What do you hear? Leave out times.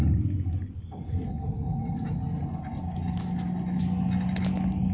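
Cabin of a moving intercity bus: steady low engine and road rumble.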